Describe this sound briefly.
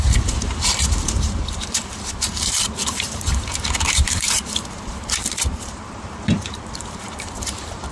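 Onions being peeled by hand in a wooden bowl of water: the papery skins crackle and tear, with water sloshing and scattered sharp clicks.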